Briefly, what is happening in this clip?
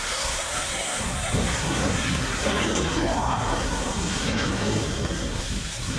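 Wind buffeting a helmet-mounted action camera's microphone, mixed with bike tyres rolling over an asphalt pump track. The noise is loud, steady and deep, with no clear tone.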